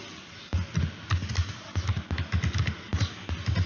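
Computer keyboard being typed on as a short terminal command is entered: an uneven, quick run of faint key clicks, starting under a second in.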